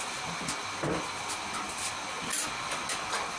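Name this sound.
router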